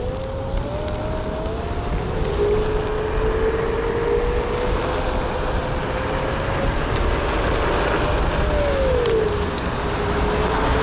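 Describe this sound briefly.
Hub motor of a DIY VESC-controlled Onewheel whining under a rider, its pitch gliding up and down with speed, over a steady rumble of the tyre rolling on asphalt.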